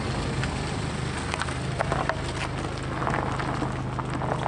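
Car engines running at low revs as modified cars drive slowly past, with a few short sharp clicks about a second and a half to two and a half seconds in.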